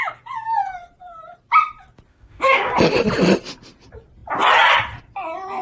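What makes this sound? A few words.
dog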